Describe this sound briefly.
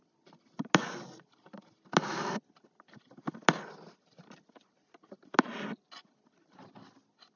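A needle and thick 12-strand embroidery floss being pulled through fabric and under stitched spokes.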